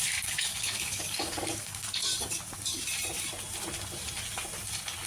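Small samosas deep-frying in hot oil in a brass kadhai: a steady sizzle full of small crackles, with a wire-mesh skimmer scraping and clinking against the pan as they are turned over.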